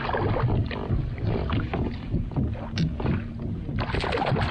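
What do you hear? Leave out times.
A hooked sockeye salmon thrashing and splashing at the surface beside a kayak as it is netted.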